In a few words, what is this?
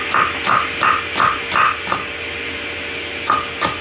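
knife chopping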